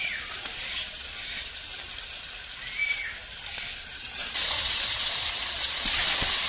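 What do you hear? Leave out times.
Turmeric-coated Japani puti fish pieces sizzling in hot oil in an iron kadai.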